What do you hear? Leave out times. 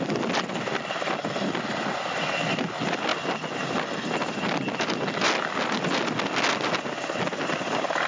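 UH-60 Black Hawk helicopter hovering low, its rotor and turbine engines running loud and steady.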